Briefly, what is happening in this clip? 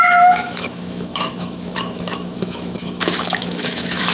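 A spoon clinking and scraping against a bowl as a steak marinade is stirred, followed later by a steadier wet rubbing of the mixing.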